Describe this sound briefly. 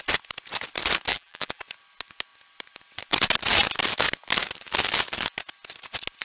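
Quick clicks, taps and plastic rustling from small parts and a bag being handled while a desktop laser engraver is put together with a small screwdriver.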